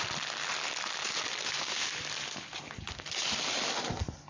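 Clear plastic bags of diamond-painting drills crinkling as they are handled, steadily for about two and a half seconds, then in scattered rustles that die away.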